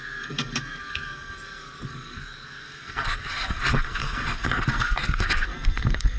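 Light aircraft cockpit just after engine shutdown, propeller stopped: a faint whine slowly falling in pitch, then from about three seconds in, louder rustling with many sharp clicks, as of handling inside the cabin.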